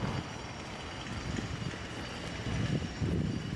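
Outdoor street noise: a steady, fairly loud rumble and hiss with low swells, with no clear single event.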